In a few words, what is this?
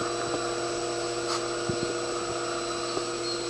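hum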